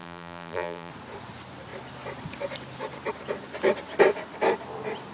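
Young mastiff cross panting close to the microphone: a quick run of short breaths that grows louder about four seconds in.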